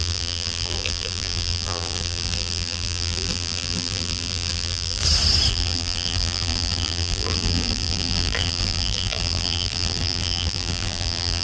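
Crickets chirping in a steady, high trill, over a low hum, with a few sharp clicks in the second half.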